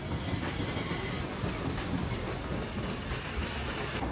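Low-floor articulated tram rolling past a tram platform: a steady rumble of steel wheels on rails.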